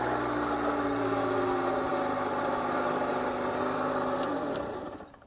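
Peugeot XPS moped's liquid-cooled Minarelli AM6 two-stroke engine idling, its pitch slowly sinking; a little after four seconds in come two clicks, then the engine winds down and stops, switched off at the key.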